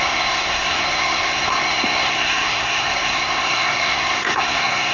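Sony SL-2300 Betamax VCR's tape transport running with a steady mechanical whine. Two small clicks come about two seconds in, and a sharper double click about four and a half seconds in.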